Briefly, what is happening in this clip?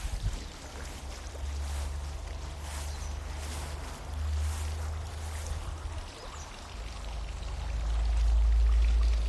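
A small garden fountain trickling steadily.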